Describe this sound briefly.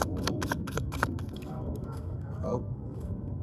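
A deck of oracle cards shuffled by hand.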